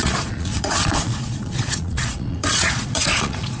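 Wooden spoon stirring diced tomatoes and sugar in a stainless steel saucepan, knocking and scraping against the pan in irregular strokes.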